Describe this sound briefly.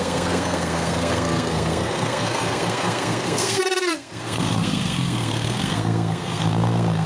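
Six-wheel dump truck's diesel engine running.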